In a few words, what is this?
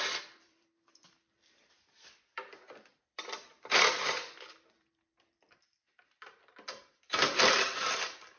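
power drill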